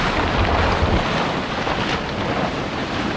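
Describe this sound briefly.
Large plastic tarpaulin sheets rustling and crackling as they are pulled and spread out, with wind buffeting the microphone.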